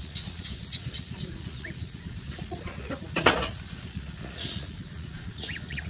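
Hybrid lion-head goose goslings peeping in short, high chirps, some in quick runs of three or four, over a low steady rumble. A brief noisy burst about three seconds in is the loudest sound.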